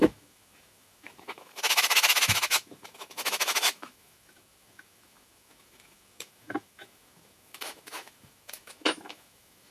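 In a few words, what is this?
drill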